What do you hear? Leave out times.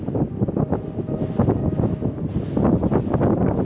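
Wind buffeting the microphone: loud, gusting rumble and roar that fluctuates constantly.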